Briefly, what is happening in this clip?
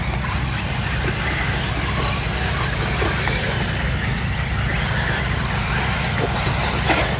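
Electric RC buggies racing on a dirt track: faint high-pitched motor whines rising and falling as the cars speed up and slow, with a few sharp clicks over a steady low rumble.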